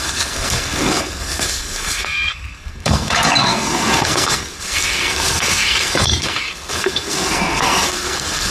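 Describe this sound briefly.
Plastic garbage bags crinkling and rustling while empty cans and glass bottles clink and clatter as they are rummaged through by hand, in irregular bursts.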